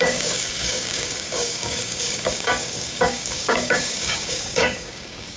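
Diced onion and garlic sizzling in oil in an enamelled cast iron pot, stirred with a wooden spatula that knocks and scrapes against the pot several times.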